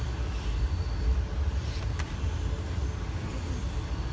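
Amtrak Northeast Regional passenger train running, heard from inside the coach: a steady low rumble, with one sharp click about two seconds in.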